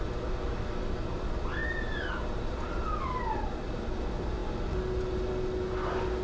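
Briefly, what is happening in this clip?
Small dog, a Shih Tzu, whining in short, high whines that rise and fall in pitch.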